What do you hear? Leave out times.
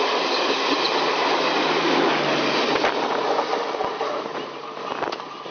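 Garib Rath express coaches passing at speed on the adjacent track at close range: a loud, steady noise of wheels on rail with faint clickety-clack.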